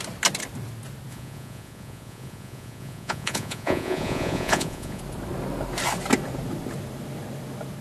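Car key and ignition switch clicking in a Citroën C4 as the ignition is switched on, with a low steady hum of the car's electrics starting about half a second in. A louder rustling stretch comes around the middle, and a few more sharp clicks follow near the end.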